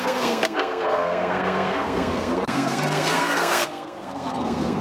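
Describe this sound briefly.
Car engines revving hard as cars accelerate past on a track.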